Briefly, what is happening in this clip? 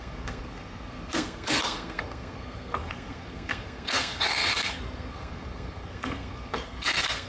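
Cordless drill-driver with a half-inch socket spinning out the bolts that hold the flywheel fan on a Briggs & Stratton engine. It runs in short bursts.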